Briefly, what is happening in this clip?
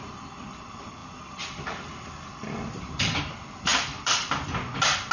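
A low kitchen cabinet being opened and shut and a bottle of olive oil put away inside it: a few scattered knocks.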